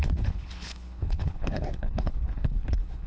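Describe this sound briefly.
Metal polish being rubbed by hand into an aluminium motorcycle engine cover with a paper towel: irregular scratchy rubbing and handling noises.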